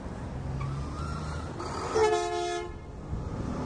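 A horn sounds one short blast, about half a second long, a little after two seconds in, over steady road traffic noise.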